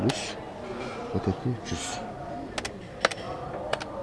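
A few sharp clicks of plastic calculator keys being pressed, some in quick pairs, over faint background voices.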